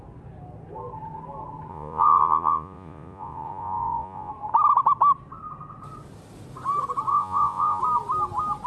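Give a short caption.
Zebra dove (perkutut) cooing.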